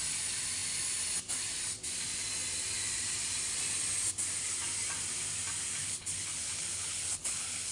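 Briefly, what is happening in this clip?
Gravity-feed paint spray gun hissing steadily on compressed air, with short breaks now and then.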